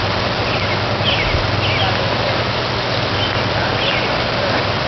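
Outdoor ambience: a steady background hiss with scattered short, high chirps from small birds, and a couple of faint clicks.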